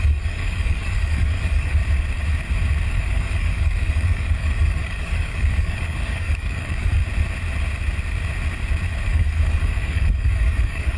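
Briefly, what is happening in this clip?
Toyota Tacoma pickup driving fast down a dirt trail, heard from a camera mounted outside the truck: a steady, loud low rumble of wind and road noise with the engine running underneath.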